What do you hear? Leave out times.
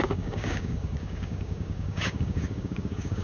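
Footsteps crunching through dry fallen leaves and grass, with scattered rustles and snaps of brush.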